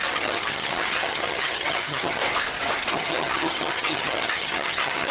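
Power loom weaving tweed: a steady, dense mechanical clatter of rapid clicks and knocks.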